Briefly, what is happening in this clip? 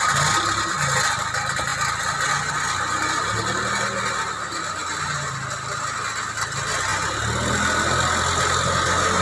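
Backhoe loader's diesel engine running, its note rising and falling as the machine drives and works its front bucket.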